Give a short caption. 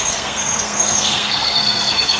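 Dawn chorus of several songbirds singing at once.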